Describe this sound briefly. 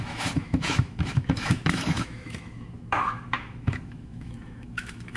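Rapid clinks, taps and knocks of kitchen utensils and containers being handled on a countertop.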